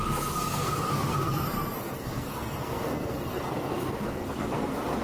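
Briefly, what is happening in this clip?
Passenger train carriages rolling past close by: a steady loud rumble of steel wheels on rail, with an even ticking of wheels over rail joints.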